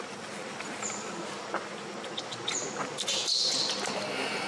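Forest ambience: insects buzzing and a few short, high, falling chirps over a steady hiss. About three and a half seconds in comes a brief cluster of sharp clicks and rustles, the loudest moment, then a faint steady high insect hum.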